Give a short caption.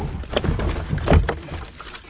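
Irregular thumps and knocks aboard a small open fishing boat as gear and catch are handled.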